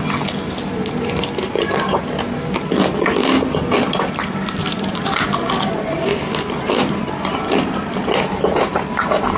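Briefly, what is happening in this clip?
Close-miked eating of sauce-coated spicy fried chicken wings: irregular bites, crunches and chewing.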